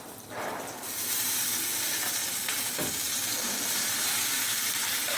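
Hot ghee tempering in a kadai sizzling steadily as the cooked rice and moong dal for pongal are tipped in from the pressure cooker. The sizzle starts about a second in, and a few sharp knocks of the spoon on the pot come later.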